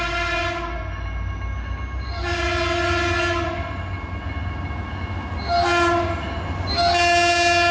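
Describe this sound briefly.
Diesel passenger locomotive's air horn sounding a series of blasts as the train approaches.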